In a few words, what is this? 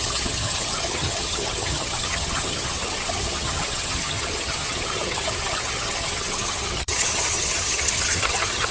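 stream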